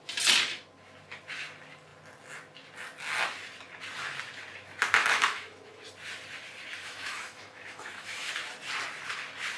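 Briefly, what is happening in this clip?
Stunt kite being reassembled on a wooden floor, played back sped up: rustling of the sail fabric and clicks and knocks of fibreglass rods pushed into PVC-hose connectors, in short irregular bursts.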